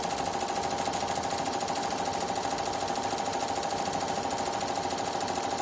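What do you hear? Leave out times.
Multi-needle computerised embroidery machine with a sequin device stitching sequins at speed: a fast, even run of needle strokes over a constant high hum.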